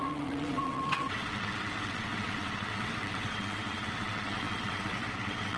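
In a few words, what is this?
fire truck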